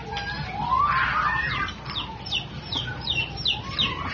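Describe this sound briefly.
Backyard chickens clucking and chirping.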